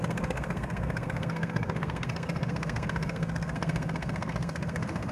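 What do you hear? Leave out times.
Boat engine running.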